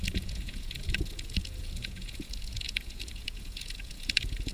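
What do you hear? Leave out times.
Underwater sound picked up through a camera's waterproof housing: a muffled low rumble of moving water with a constant crackle of small clicks, and a few louder knocks now and then.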